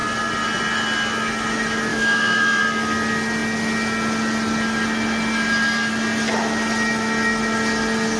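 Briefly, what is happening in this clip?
CNC router machining a wooden insulator board.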